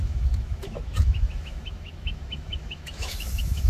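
A bird calling: a rapid, even series of short high notes, starting about a second in, over a low rumble.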